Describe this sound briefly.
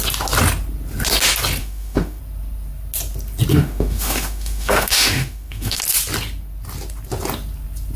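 Thick glossy slime being squeezed, stretched and folded by hand, giving irregular wet clicks and pops as air pockets burst.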